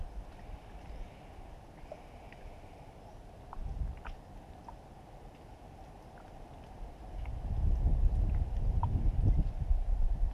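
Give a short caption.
Small wooden canoe moving on open water.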